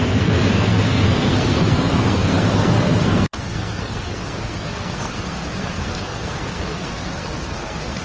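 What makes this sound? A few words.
waterfall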